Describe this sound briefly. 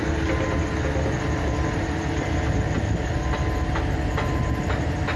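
Engine of a farm machine idling steadily, with a few sharp metallic clicks.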